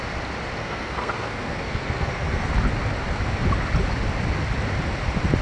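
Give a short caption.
Steady rushing noise of water around a kayak, with wind buffeting the microphone in low rumbles.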